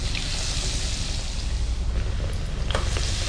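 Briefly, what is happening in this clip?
Batter-dipped bread triangles sizzling as they fry in hot ghee in a nonstick pan.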